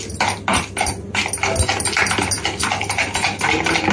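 Fingers squishing mayonnaise and chilli garlic sauce together in a plastic bowl: a run of quick, irregular wet squelches and clicks.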